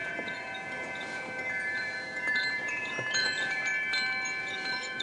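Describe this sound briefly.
Hanging metal wind chime ringing softly, many overlapping bell-like tones from repeated light strikes.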